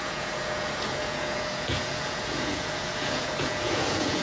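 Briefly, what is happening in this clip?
Canister vacuum cleaner running steadily with a constant whine, its floor brush being pushed back and forth over a wooden floor.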